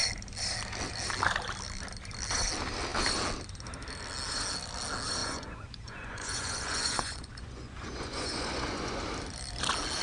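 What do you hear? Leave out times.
Fishing reel being cranked in short spells, a mechanical whirring and clicking as line is wound in.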